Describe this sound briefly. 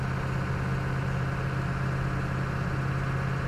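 Truck engine and road noise heard inside the cab at highway speed: a steady low drone.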